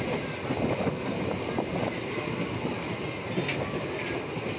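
MEMU electric passenger train running at speed, heard at an open coach window: a steady rumble of wheels on the rails with scattered sharp clicks from the rail joints.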